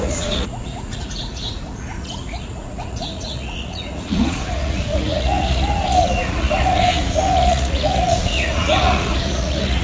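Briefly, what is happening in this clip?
Outdoor birdsong.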